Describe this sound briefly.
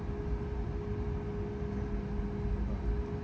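Cabin noise of a Boeing 737 MAX 8 taxiing, its CFM LEAP-1B engines at idle: a steady hum with a fixed pitch over a low, uneven rumble.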